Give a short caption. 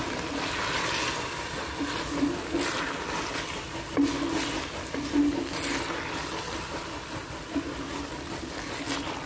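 Wooden spoon stirring chicken and tomatoes in a clay pot, with irregular scrapes and knocks against the pot's sides over a steady sizzle of frying.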